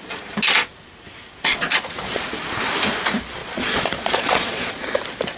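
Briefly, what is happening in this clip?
Handling noise as a battery-operated plush toy is turned over and fiddled with: an irregular run of small clicks and taps mixed with rustling and crinkling plastic.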